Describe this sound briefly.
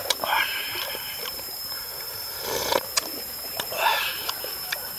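Eating sounds.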